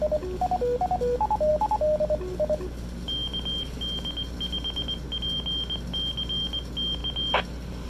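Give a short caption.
Byonics Micro-Fox MF-15 two-meter fox-hunt transmitter received through a Baofeng handheld radio's speaker.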